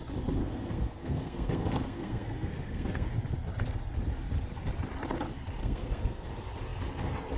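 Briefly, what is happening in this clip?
Mountain bike rolling fast down a gravel track: tyres crunching and rumbling over loose stones, with the frame, chain and suspension rattling continuously.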